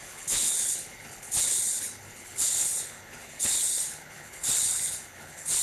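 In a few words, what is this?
saw sharpener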